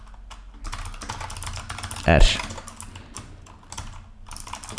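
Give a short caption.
Typing on a computer keyboard: quick key clicks in irregular runs, broken by short pauses.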